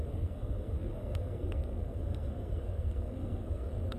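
Wind buffeting the microphone outdoors, a steady low rumble, with a few faint sharp clicks scattered through it.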